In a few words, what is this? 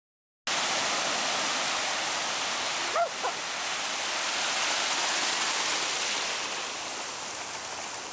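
surf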